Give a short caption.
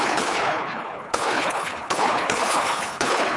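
A semi-automatic handgun fired rapidly outdoors.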